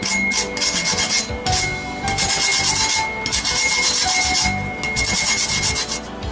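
Green lemon peel being grated on a metal grater: quick rasping strokes in several runs, with short pauses between runs.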